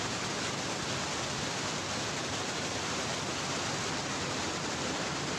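River water rushing and tumbling over rocks in a stretch of rapids, a steady, unbroken rush of white water.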